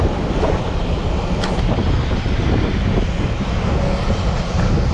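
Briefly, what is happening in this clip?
Steady low rumble of wind on the microphone and choppy water, with a constant low hum underneath and a few light clicks.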